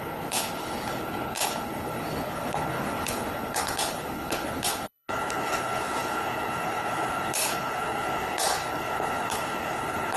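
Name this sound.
wood stove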